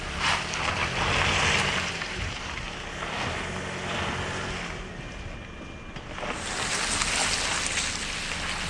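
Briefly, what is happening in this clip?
2020 Toyota RAV4 TRD Off-Road's 2.5-litre four-cylinder engine revving up and down several times as the SUV crawls up a loose dirt slope. Wind buffets the microphone throughout.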